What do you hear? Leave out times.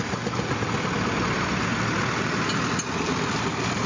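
Tractor engines running as several tractors drive past one after another.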